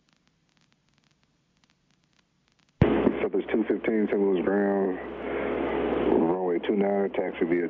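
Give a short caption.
Voice transmissions on the aircraft radio, heard through the cockpit intercom.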